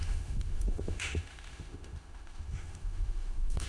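A few faint, sharp clicks, the clearest a little over a second in, over a low rumble.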